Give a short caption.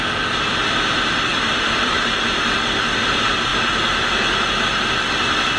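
Engine-room machinery running.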